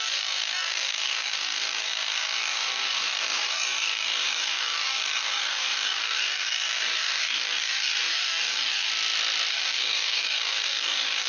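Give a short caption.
Cordless impact wrench hammering steadily without a break as it runs axle mounting bolts tight.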